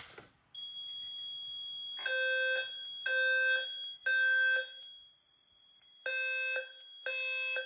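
Fire alarm speaker-strobe of a Notifier voice-evacuation system sounding the temporal-three evacuation tone: three half-second low, buzzy tones, a pause, then three more. A steady high-pitched tone runs underneath from about half a second in, after a couple of clicks at the start.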